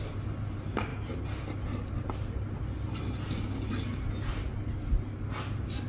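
Hand handling of a wooden plank and a piece of bone: a sharp knock at the start and another about half a second in, then soft rubbing and scraping as the bone is held and positioned against the wood, over a low steady hum. No drill is running.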